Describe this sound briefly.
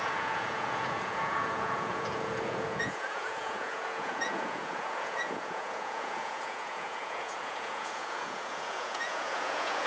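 NJ Transit passenger train rolling away from the crossing, its rail noise fading.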